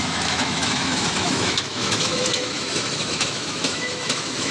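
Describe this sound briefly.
Miniature fairground ride-on train rolling around its circular track, its wheels clicking irregularly over the rail joints under a steady rumble.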